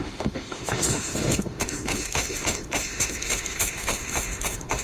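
Resin diamond-painting drills rattling into and against a small plastic storage pot as it is filled and handled: a quiet run of light, quick plastic clicks, about three or four a second, after a brief rustle near the start.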